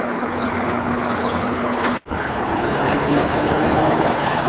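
City street traffic noise with a steady low hum. It drops out for an instant nearly two and a half seconds in, then a vehicle engine is heard with its pitch climbing as it speeds up.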